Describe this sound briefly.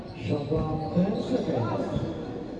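A basketball bouncing on a hard gym floor during live play, with scattered knocks and indistinct voices echoing in a large hall.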